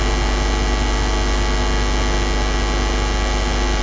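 Steady low electrical mains hum, with a faint thin high whine over it and no change throughout.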